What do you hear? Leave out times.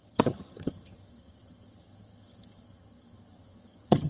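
Axe splitting firewood.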